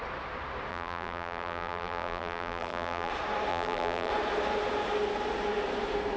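Red DB Class 232-family 'Ludmilla' diesel locomotive running light past, its engine drone and a steady hum growing louder to a peak about halfway through, then easing off as it goes by.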